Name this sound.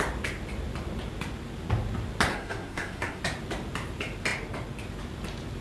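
hand patting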